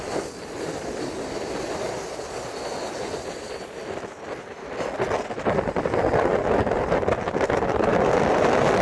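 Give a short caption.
Wind rushing past a phone held out of a moving car's open window, with tyre and road noise.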